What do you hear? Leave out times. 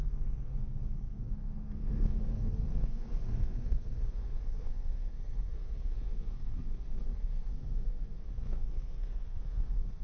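Supercharged BMW E46 M3's straight-six running at speed on track, its note slowly rising and falling, under a heavy low rumble of wind and road noise.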